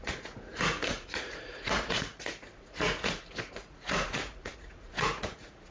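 A deck of oracle cards being shuffled by hand: a run of crisp card slaps and riffles, the strongest about once a second with softer ones in between.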